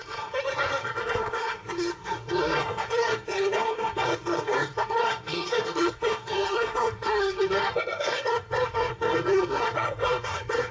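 Indonesian 'telolet' multi-tone bus horn of the Basuri type playing a quick tune of stepped, held notes, over a low rumble.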